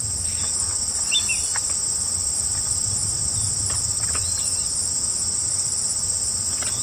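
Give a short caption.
Steady insect chorus in a marsh: a continuous high, even trilling that never breaks, with a few faint short chirps scattered over it.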